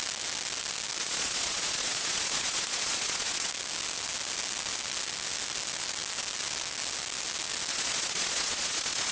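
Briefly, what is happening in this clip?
Steady, loud static hiss, strongest in the treble and unchanging throughout, covering any other sound.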